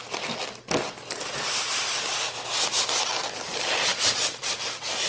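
Styrofoam packing block sliding out of a cardboard box, foam and cardboard rubbing and scraping with small crackles.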